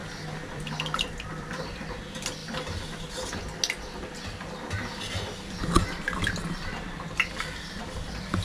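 Hands washing small pieces of raw chicken in a steel bowl of water: irregular small splashes and drips.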